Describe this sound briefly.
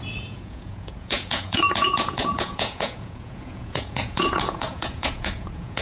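Steel spoon striking the back of a halved pomegranate, held cut side down over a glass bowl, to knock the arils loose.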